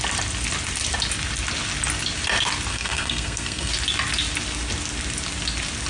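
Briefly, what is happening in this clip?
Flour-dredged red snapper fillet frying skin-down in hot oil in a pan.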